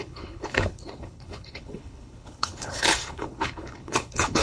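Close-up eating sounds: soft chewing and wet mouth clicks, then chow mein noodles slurped in near the end.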